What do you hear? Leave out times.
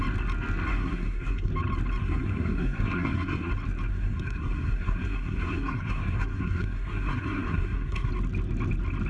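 Fiat Palio rally car's engine driven hard on a gravel stage, heard from inside the stripped cabin. Its pitch rises and falls as it accelerates and changes gear, over a steady din of tyre and gravel noise.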